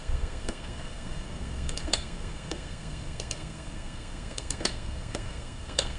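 Irregular clicks of a computer mouse and keyboard, a dozen or so, some in quick pairs, over a faint low hum.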